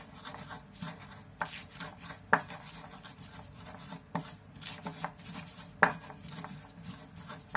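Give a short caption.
Stone pestle (ulekan) crushing and grinding chilies, garlic and kencur in a stone mortar (cobek): a gritty scraping rub broken by irregular sharp clacks of stone on stone.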